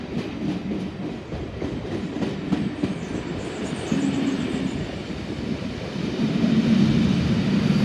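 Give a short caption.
Heritage train of vintage carriages rolling close past.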